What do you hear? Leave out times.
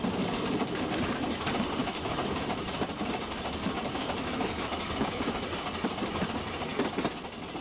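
Steam locomotive 99 516 running along the track with steady clattering.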